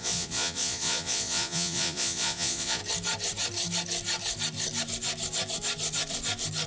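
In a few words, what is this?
saw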